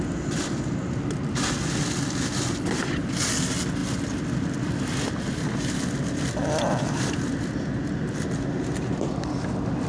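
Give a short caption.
Steady low rumble of a car in motion heard from inside the cabin, engine and road noise, with a few brief light clicks and rustles.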